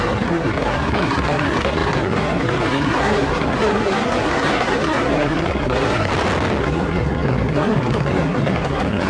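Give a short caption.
Loud, steady rush of freefall wind blasting over a skydiver's camera microphone, with gusty buffeting.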